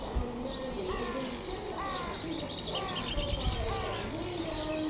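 Several birds calling: low, wavering notes with higher notes that rise and fall about once a second, and faint high chirps above them.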